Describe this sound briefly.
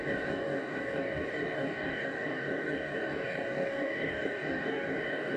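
Radio-controlled Hitachi Zaxis 330 excavator model running steadily while it digs and swings.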